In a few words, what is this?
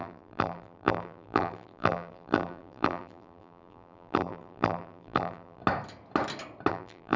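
mallet and chisel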